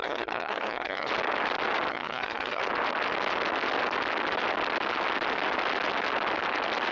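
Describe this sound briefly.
Steady rush of wind and road noise, heard from inside a moving vehicle.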